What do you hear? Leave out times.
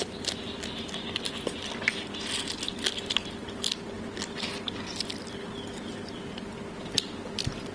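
Close-up chewing and crunching of cooked tiger prawns, shell and meat, with sharp crackly bites and wet mouth clicks.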